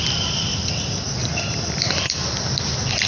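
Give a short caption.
Insects chirring with a steady high-pitched whine, overlaid by shorter intermittent trilling calls.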